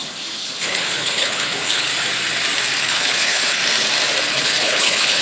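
N scale model trains running on the layout track: a steady hissing whir of small motors and wheels on rail, which gets louder about half a second in and then holds steady.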